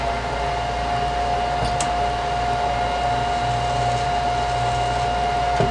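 TIG welding arc on a steel roll-cage tube: a steady high-pitched hum over a hiss, sliding up slightly in pitch as the arc strikes, then holding one even tone.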